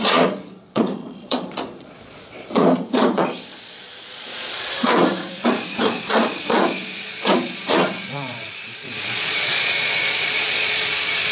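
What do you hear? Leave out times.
Steel perforated screen knocking and scraping against the sheet-metal housing of a grass chopper as it is worked loose and pulled out by hand.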